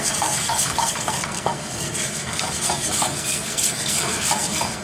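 A utensil stirring thick flour gravy in a stainless steel skillet: quick, regular scraping strokes against the pan, about three a second, over a steady hiss from the hot gravy.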